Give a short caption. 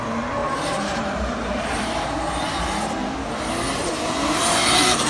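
Cars drifting: engines revving up and down as the throttle is worked, with tyres squealing and skidding on tarmac.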